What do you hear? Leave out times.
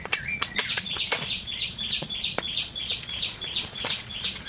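A knife chopping cassava stems and roots, giving sharp irregular knocks. Under it run a steady high tone and quick runs of short high chirps.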